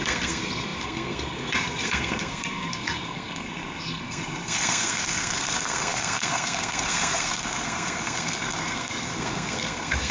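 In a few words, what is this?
frying pan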